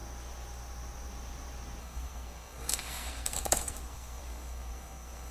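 A short run of clicks at a computer, as the trading chart is switched to another stock symbol, in two small clusters about halfway through, over a steady low electrical hum.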